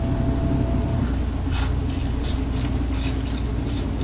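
Scissors snipping through a strip of sandpaper: a quick run of short cuts starting a little before halfway through.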